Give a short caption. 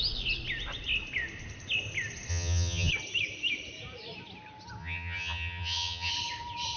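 Several birds chirping and calling in quick, overlapping series of high notes, many of them falling in pitch.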